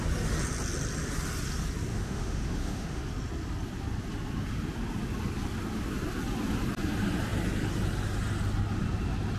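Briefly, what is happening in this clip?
Traffic on a wet city road.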